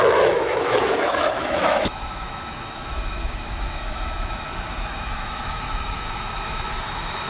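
F-35 fighter jet flying past overhead with loud rushing engine noise. About one and a half seconds in, this cuts to the steady engine whine of F-35s waiting on a runway, with high whistling tones over a low rumble, growing a little louder near the end.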